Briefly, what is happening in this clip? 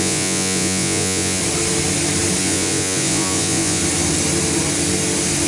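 Union Tool CEHS four-flute 6 mm carbide end mill slot-milling SCM440 alloy steel at 5000 rpm under flood coolant.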